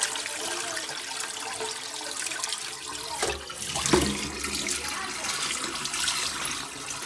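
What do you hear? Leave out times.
Water rushing and splashing in a pot at the kitchen sink as rice is washed by hand.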